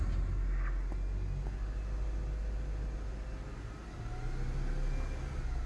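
Mercedes-Benz C-Class engine idling in park, a steady low hum heard from inside the cabin, growing a little louder in the last couple of seconds.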